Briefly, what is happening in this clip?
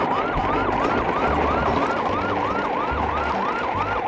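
Siren: a rising wind-up.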